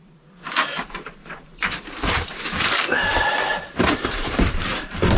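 Rustling of a fabric seat cover being handled and pulled over a bucket seat's backrest, starting about half a second in, with a brief squeak partway through.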